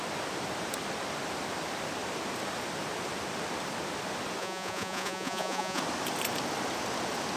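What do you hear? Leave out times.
Steady rush of river water running over stones, an even hiss with no change.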